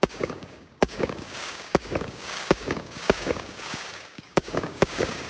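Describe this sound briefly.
Aerial fireworks display.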